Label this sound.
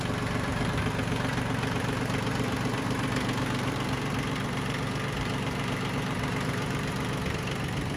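tractor engine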